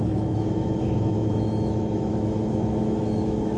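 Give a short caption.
An elevated metro train running, heard from inside the carriage: a steady rumble with a hum of held tones that shift now and then.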